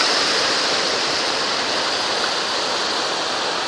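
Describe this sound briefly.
Heavy surf on a rough sea.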